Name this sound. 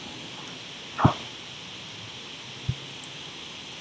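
keyboard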